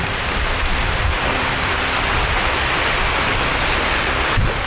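Steady rain falling on forest foliage, an even hiss, with a couple of low thumps near the end.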